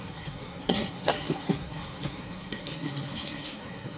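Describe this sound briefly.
A wooden spoon stirring a thick goat-meat and potato curry in a metal pot: irregular knocks and scrapes of the spoon against the pot, with soft squishing, over a steady low hum.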